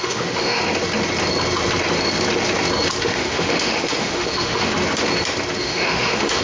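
Atlas 7B metal shaper switched on with a click, then running steadily, its ram stroking back and forth, with repeated sharp clicks over the machine's running noise.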